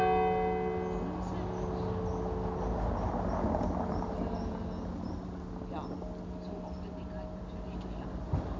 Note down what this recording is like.
Listening to the midday bells as conversations and all else goes by.